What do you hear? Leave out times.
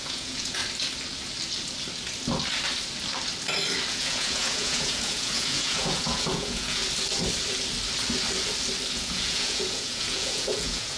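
Onions, button mushrooms and thyme frying with bacon in a non-stick pan: a steady sizzle, stirred with tongs that click against the pan now and then.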